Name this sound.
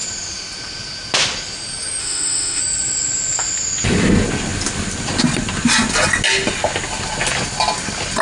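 campfire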